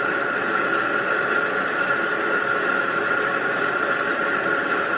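Small bench metal lathe running steadily during a boring pass, its motor and gearing giving a constant mechanical hum with a steady high whine over it.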